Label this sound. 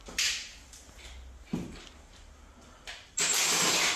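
drill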